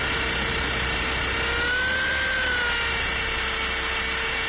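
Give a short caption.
MJX F45 RC helicopter's electric motors and rotor whining steadily, heard close up from a camera mounted on its belly.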